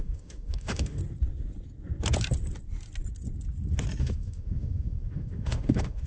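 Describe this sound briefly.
Irregular sharp clicks, knocks and rattles as a walleye is handled on the boat deck and put into the live well, over a steady low rumble.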